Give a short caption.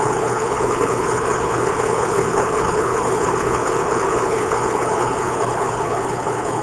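CNC milling machine running a carving program, its spindle and cutter making a steady mechanical hum with several held tones.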